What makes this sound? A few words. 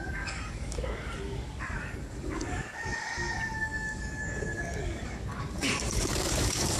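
bird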